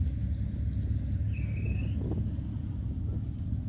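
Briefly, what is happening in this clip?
A car engine idling with a steady low rumble.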